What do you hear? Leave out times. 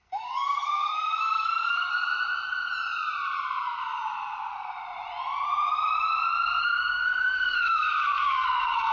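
Emergency-vehicle siren on a wail setting.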